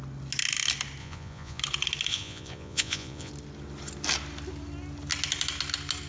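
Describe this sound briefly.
Piston ring compressor band being put on a piston and tightened with its ratchet key.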